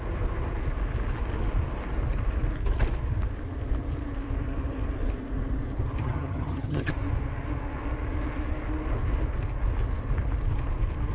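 Wind rushing over a bike-mounted camera microphone as a bicycle rolls along on tarmac, a steady low rumble. Near the end a sudden, louder rush of noise comes in.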